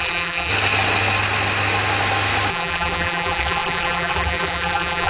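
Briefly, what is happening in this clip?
Water trickling from a narrow PVC pipe into a wider PVC pipe of a hydroponic system, an even hiss over a steady low hum.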